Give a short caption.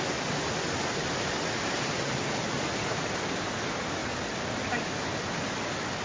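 Steady rush of river water tumbling over rocks in small rapids, an even hiss with no pauses.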